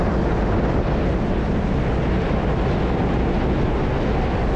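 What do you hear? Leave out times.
Steady low rumble of a car ferry's engines while it berths, mixed with wind buffeting the microphone on the open deck.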